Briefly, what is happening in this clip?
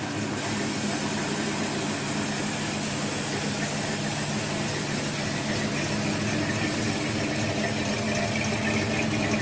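1978 Chevrolet K5 Blazer's engine idling steadily through Sanderson cast iron headers and a 2.5-inch exhaust.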